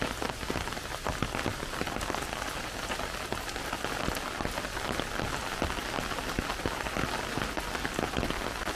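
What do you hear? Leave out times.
Heavy rain falling in a forest: a steady hiss of rain with many sharp, close drop hits scattered through it.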